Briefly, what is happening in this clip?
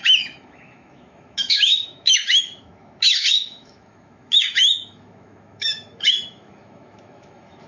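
Caged lovebird calling.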